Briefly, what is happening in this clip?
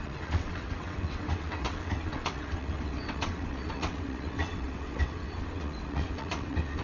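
Passenger train coaches rolling past, wheels clicking over rail joints in a quick, uneven run of clicks over a steady low rumble.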